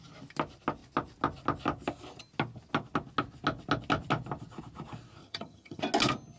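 Kitchen knife sawing through risen pizza dough on a wooden cutting board: a run of short, even strokes, about three or four a second, as a piece of dough is cut off. A louder knock near the end.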